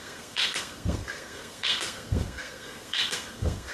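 Finger snaps in pairs, each pair followed by a low thump, repeating evenly about every 1.3 seconds as a snap-and-kick beat.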